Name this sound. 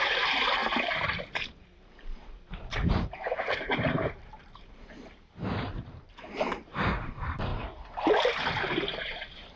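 shovel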